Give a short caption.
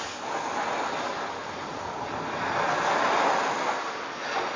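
Ocean surf washing onto a sandy beach: a steady rushing of waves that swells and eases.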